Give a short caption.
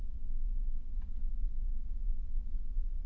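Steady low drone of the BMW 730d's 3.0-litre straight-six diesel idling, heard inside the cabin.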